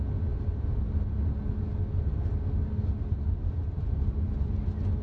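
Steady low rumble with a constant low hum running underneath, with no alarm tones or voice.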